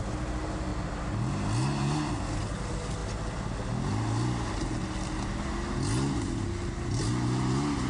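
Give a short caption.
Off-road 4x4's engine pulling through a mud puddle.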